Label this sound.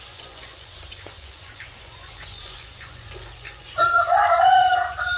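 rooster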